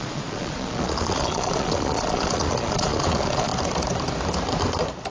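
A counterfeit L-Drago Destroy F:S Beyblade spinning down on a plastic stadium floor: a faint whir turns into a rapid, rattling scrape about a second in as the slowing top starts to wobble. Near the end the rattle breaks into separate louder clicks and knocks as the wobbling top's edge strikes the floor.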